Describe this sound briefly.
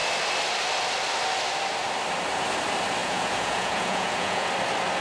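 O-gauge three-rail model trains rolling along the track: a steady rolling rumble of metal wheels on rail with a whine from the locomotive motors and gears.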